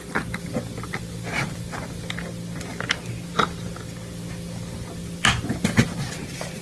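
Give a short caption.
Scattered light clicks and taps of the oscillating multi-tool being handled in its foam case.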